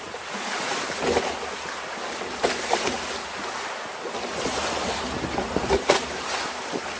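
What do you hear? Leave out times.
Wind buffeting the microphone and water washing and splashing against the hull of a small sailing trimaran as it is launched and gets under way, with a few sharp knocks.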